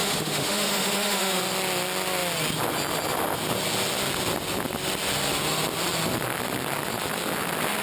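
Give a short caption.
DJI Phantom quadcopter's electric motors and propellers whining, heard from the camera mounted on the quad itself, several tones at once whose pitch shifts up and down as the throttle changes.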